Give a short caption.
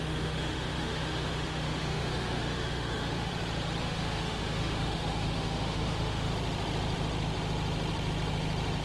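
Porsche 356's air-cooled flat-four engine running steadily at a fast idle of about 2,500 rpm, throttle held open. It is held at that speed to synchronize its twin Solex 40P11 carburetors with an airflow meter.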